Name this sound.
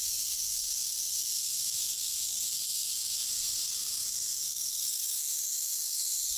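rattlesnake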